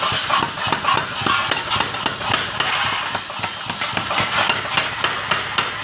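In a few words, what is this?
power hammer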